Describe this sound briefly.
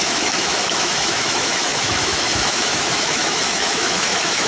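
Waterfall: a steady rushing hiss of water falling over rock.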